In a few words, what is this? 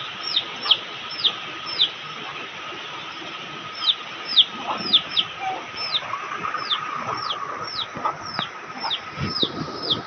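bird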